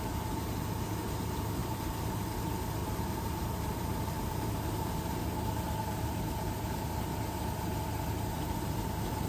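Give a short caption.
Combine harvester running steadily while its unloading auger pours threshed wheat into a tractor trolley: a constant engine and machinery noise with a steady whine over it.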